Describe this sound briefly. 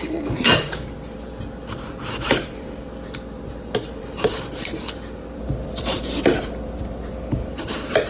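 Kitchen knife cutting through a tomato on a wooden cutting board.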